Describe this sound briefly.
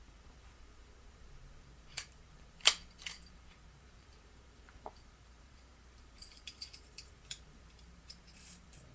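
Steel parts of a 1911 pistol clicking and clinking as it is stripped by hand, slide and recoil spring coming off the frame.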